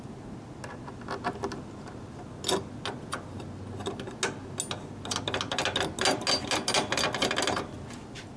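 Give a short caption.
Light metallic clicking and ticking from the steel intake-tube support brackets and their 10 mm bolts being handled and threaded in by hand. The clicks come in scattered clusters.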